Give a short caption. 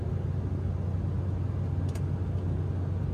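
Steady low drone in the passenger cabin of an Embraer E190 airliner, from its turbofan engines and the airflow past the fuselage. A few faint paper rustles come through as the seat-pocket card and magazine pages are turned.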